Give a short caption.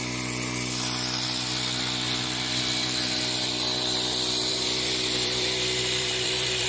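Honda CD 70 motorcycle's single-cylinder four-stroke engine running at a steady speed, belt-driving a tubewell pump, with water gushing from the discharge pipe into a concrete tank.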